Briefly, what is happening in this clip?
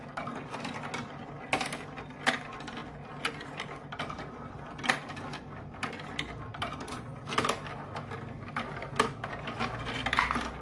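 Marbles rolling and clattering through a plastic building-block marble run.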